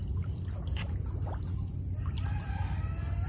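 Water dripping and small splashes as a gill net is lifted out of a pond and a catfish is worked free of the mesh over a plastic basin, over a steady low rumble. A rooster crows in the background during the last second or so.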